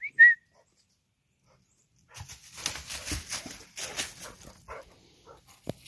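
Two short high-pitched squeaks, then footsteps and a dog trotting through dry fallen leaves, crunching and rustling for a couple of seconds before tapering off.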